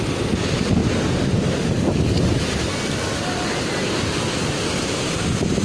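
Rough sea surf breaking and washing against a seawall, with strong wind buffeting the microphone.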